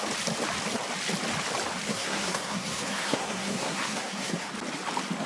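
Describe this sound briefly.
Steady rushing noise, like wind and surf, running evenly with no distinct events.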